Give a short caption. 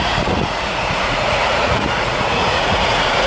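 A freight train of covered box wagons rolling past, a steady rumble and rush of wheels on rail broken by irregular sharp knocks as the wheels cross rail joints.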